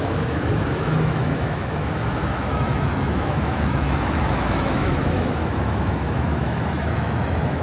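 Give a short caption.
Steady road traffic noise on a city street: the mixed hum of passing motor vehicles' engines and tyres.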